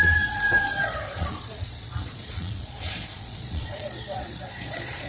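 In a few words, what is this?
rooster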